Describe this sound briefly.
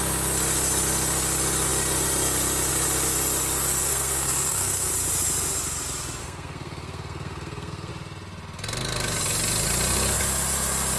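Portable band sawmill's engine idling.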